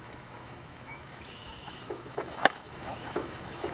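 A pitched baseball striking with one sharp smack about two and a half seconds in, over steady outdoor background, with a few short faint voice sounds around it.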